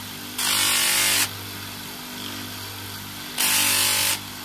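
Electric bench motor spinning a fine 600-grit sanding disc with a steady hum. A brass door handle is pressed against the disc twice, about a second each time, giving a loud hissing grind as the oxidised surface is sanded off. A sharp click comes near the end.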